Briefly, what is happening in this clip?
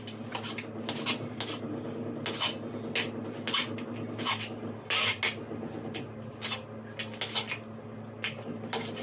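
Knife chopping cow tripe into pieces on a plastic cutting board.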